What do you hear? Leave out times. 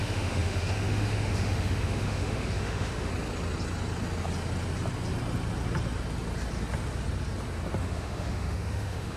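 Street traffic.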